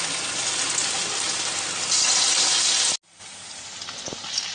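Batter pakoras deep-frying in hot oil in a kadai: a dense, steady sizzle that swells for about a second, then cuts off abruptly about three seconds in. A quieter sizzle follows, with a few light ticks.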